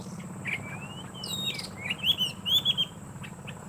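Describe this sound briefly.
Oriental magpie-robins (kacer) singing and calling.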